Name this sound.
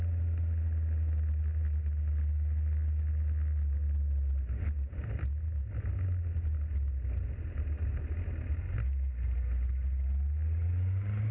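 motorcycle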